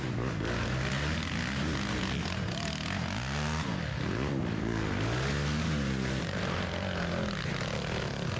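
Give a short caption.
Racing ATV engines revving hard and running under load as quads climb a steep dirt hill, the pitch rising and falling again and again as the riders work the throttle.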